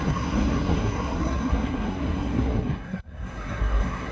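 Train running alongside a station platform: a steady low rumble with a faint high whine. It breaks off abruptly about three seconds in, and a similar steady rumble follows.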